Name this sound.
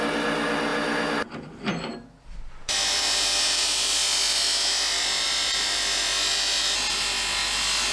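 lathe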